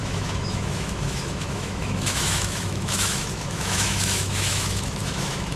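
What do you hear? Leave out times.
Plastic packaging crinkling and rustling in irregular bursts, over a steady low hum.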